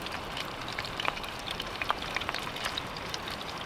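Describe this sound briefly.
Salmon fillet frying in a small camping pan on a gas canister stove: a steady sizzle with many small crackling pops.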